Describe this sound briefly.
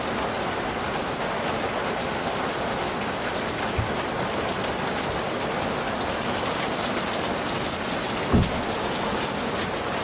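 Heavy downpour.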